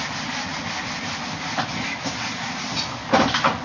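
Whiteboard eraser rubbing across the board in repeated wiping strokes, with a short louder knock near the end.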